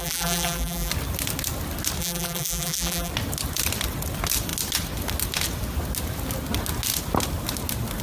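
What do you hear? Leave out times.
Bonfire of stacked logs and bamboo poles burning, with many sharp, irregular crackles and pops over a low steady rumble.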